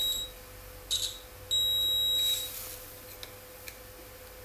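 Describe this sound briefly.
Multimeter continuity beeper giving two steady high-pitched beeps.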